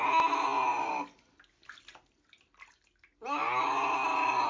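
Tabby cat yowling in protest at being bathed in a mesh grooming bag: two long, loud meows, the second about three and a half seconds in, with faint splashing of bath water between them.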